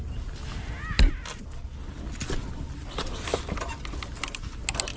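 A single loud knock about a second in, then scattered clicks and scrapes over a low steady rumble, as a stopped dirt bike is handled on a rocky trail.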